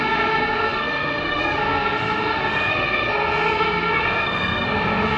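Fire truck's two-tone siren, stepping steadily back and forth between a high and a low note.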